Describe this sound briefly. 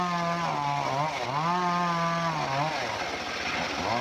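Engine-driven home-built circular sawmill ripping a log lengthwise into boards.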